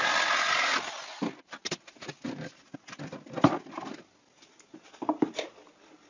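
Corded electric drill with a hole saw cutting through thin plywood for about a second, then stopping. It is followed by scattered light knocks and clicks as the wooden box and the vacuum hose are handled.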